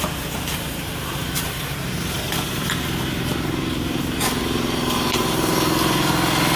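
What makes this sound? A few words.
vehicle engine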